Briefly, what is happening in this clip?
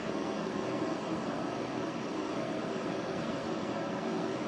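Steady, faint background noise, a constant hiss with a slight hum and no distinct events.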